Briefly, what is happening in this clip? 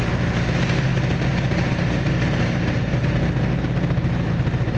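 Old Jeep's engine running steadily on the move, a constant low drone heard from on board, with road and wind noise.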